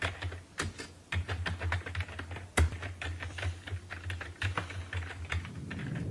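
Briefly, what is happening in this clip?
Fast typing on a computer keyboard: a quick, uneven run of key clicks that keeps going with only brief pauses.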